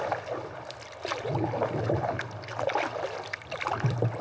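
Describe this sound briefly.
Paddle strokes splashing and dripping in river water from a small paddled boat, with a few irregular light knocks.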